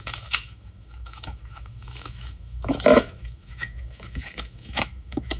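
Light plastic rustling and small clicks as a baseball card is slid into a soft plastic penny sleeve, with a brief voice-like hum about three seconds in.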